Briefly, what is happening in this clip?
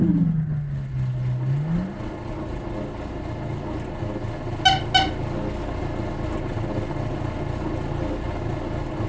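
A car horn giving short toots, some in quick pairs and some single, over a steady low engine rumble.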